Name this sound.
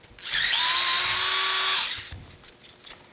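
cordless drill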